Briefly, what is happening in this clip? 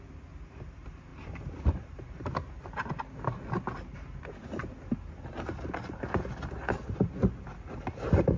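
Cat clawing and biting at a cardboard box: irregular scratches, taps and knocks on the cardboard.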